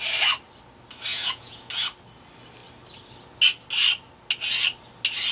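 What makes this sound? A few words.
file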